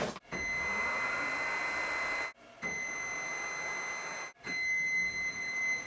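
Electric drive motors and gearboxes of small four-wheel-drive robot platforms running, a steady high whine over a rushing mechanical noise. It comes in three runs of about two seconds each, with short stops between.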